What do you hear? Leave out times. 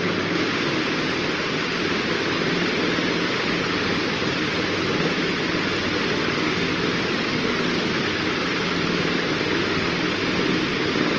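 Steady, even rushing hiss that does not change.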